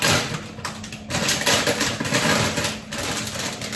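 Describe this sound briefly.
Plastic bag of baby potatoes crinkling and rustling as it is handled.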